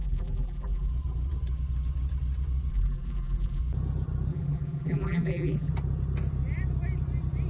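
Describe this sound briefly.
Small 4x4's engine running, heard from inside the cab as a steady low hum.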